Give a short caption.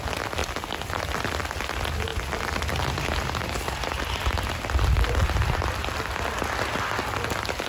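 Rain falling on the leaves of a snowball bush, a dense, steady spread of small drop hits. A few low gusts of wind hit the microphone.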